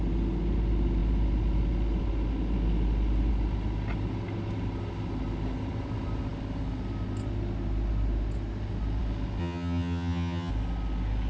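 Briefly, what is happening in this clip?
John Deere 35G mini excavator's diesel engine running steadily.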